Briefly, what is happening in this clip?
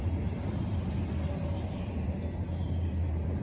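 Double-stack intermodal rail cars rolling past: a loud, steady rumble of steel wheels on rail.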